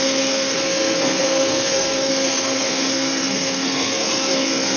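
Waterjet cutting at ultra-high pressure (90,000 psi): the jet gives a steady hiss, with a low hum underneath that comes and goes.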